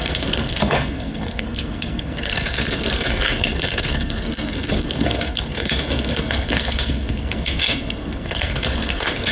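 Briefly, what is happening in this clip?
Dry, crumbly bar soap being cut with a small blade: a steady run of crisp crunches and crackles as it breaks apart, with a few longer scraping passes.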